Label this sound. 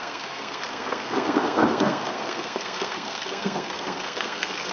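hailstorm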